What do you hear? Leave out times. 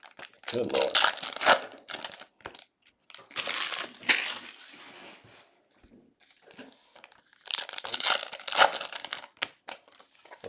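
Foil wrappers of 2020 Panini Optic football card packs crinkling and tearing as they are handled and ripped open by hand, in repeated short bursts.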